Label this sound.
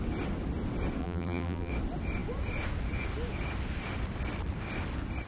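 woman's voice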